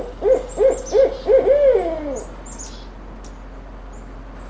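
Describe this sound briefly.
Barred owl hooting in three bouts of rhythmic hoots, each ending in falling, drawn-out notes: the 'who cooks for you' call.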